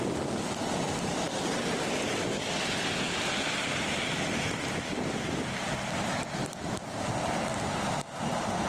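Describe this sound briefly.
Boeing 737-800 jet engines (CFM56-7B turbofans) running up to takeoff power as the airliner rolls away down a wet runway.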